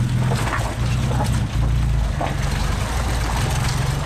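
Nissan GQ Patrol's engine running under load with its tyres spinning as it struggles up a slippery mud track. The engine makes a low, uneven drone.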